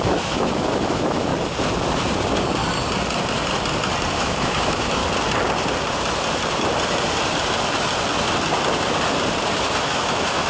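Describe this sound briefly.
Engines and threshing machinery of vintage combine harvesters running steadily, with a Ford tractor's engine alongside, while grain is augered from a red combine into a tractor trailer.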